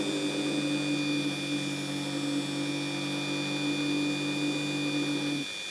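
Ryobi EHT150V rotary tool running at a steady speed with a high motor whine, resting on its hard plastic carrying case, which picks up the tool's vibration as a low steady hum. About five and a half seconds in the low hum stops as the tool is lifted off the case, while the whine goes on.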